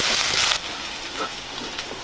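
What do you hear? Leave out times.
Chopped onion and green chillies sizzling in hot oil in a clay pot, stirred and scraped with a wooden spatula.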